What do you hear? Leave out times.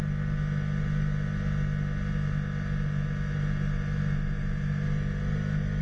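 Can-Am Spyder three-wheeled motorcycle's engine running steadily while cruising down a mountain road. Its note sags a little.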